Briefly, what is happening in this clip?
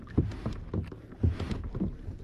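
Kayak being worked into the bank, its hull scraping and bumping along the shallow bottom and shore.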